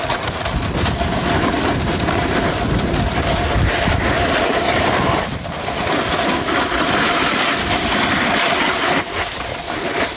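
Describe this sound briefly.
Skis scraping and sliding over hard-packed groomed snow at speed, with wind buffeting the microphone. A faint steady hum runs underneath.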